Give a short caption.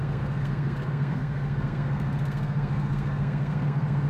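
Cabin sound of a Class 156 Sprinter diesel multiple unit under way: a steady drone from its underfloor Cummins diesel engine over wheel-and-rail rumble.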